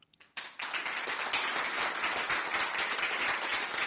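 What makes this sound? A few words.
applause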